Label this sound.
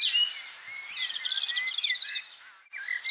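frying food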